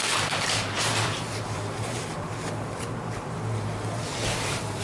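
Rustling of a printed soft-silk saree and its white paper insert as they are unfolded and smoothed out by hand. The rustle is loudest in the first second, then continues more softly, over a low steady hum.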